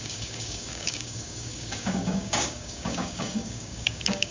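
A cutting board being washed at a kitchen sink: faint splashing from the tap, with a few short knocks and scrapes, the loudest about two seconds in. A steady low hum runs underneath.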